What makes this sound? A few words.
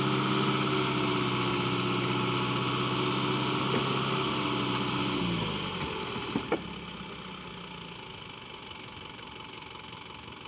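dump truck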